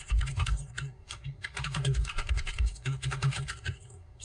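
Typing on a computer keyboard: quick runs of key clicks broken by brief pauses.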